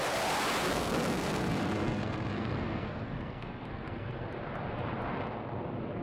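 F-15C Eagle's twin Pratt & Whitney F100 turbofans running in afterburner: a loud, continuous jet roar as the fighter passes and climbs away. The roar is loudest in the first two seconds, then eases slightly.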